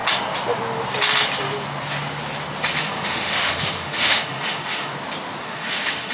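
Soft scuffs and rustles of a person moving about on a trampoline mat, a few short bursts, the strongest about a second in. A bird coos faintly in the background about a second in.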